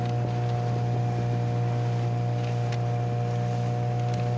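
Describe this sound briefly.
Small boat's motor running at a steady, unchanging drone while the boat is under way, with the wash of water and wind underneath.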